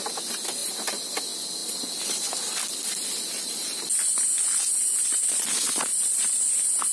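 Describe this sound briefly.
Insects shrilling steadily with a constant high whine, over scattered clicks and rustles of gear being handled.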